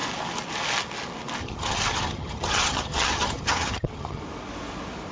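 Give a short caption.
Thin white wrapping sheet crinkling and rustling in uneven bursts as it is folded around a small resin piece.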